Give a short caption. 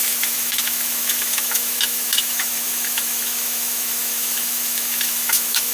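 Small, irregular clicks and taps of a screwdriver and fingers on the plastic screen bezel of a Dell Vostro 1500 laptop as the bezel screws are unscrewed and taken out, over a steady low hum.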